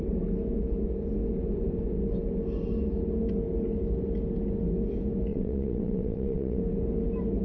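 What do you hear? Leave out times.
Airbus A320neo cabin noise while taxiing: a steady low rumble with a constant mid-pitched hum from the engines and air systems, with a few faint clicks.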